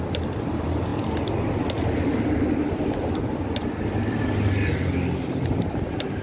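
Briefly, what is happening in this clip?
City road traffic: motor vehicles running on the road, a steady low rumble with scattered sharp ticks.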